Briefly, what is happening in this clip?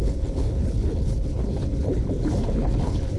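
Steady low rumble of wind and water on an open bass boat, with a faint steady motor hum and a few light clicks.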